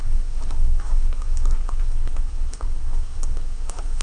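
Stylus writing on a screen: many small, irregular clicks and taps as a word is handwritten, over a steady low hum.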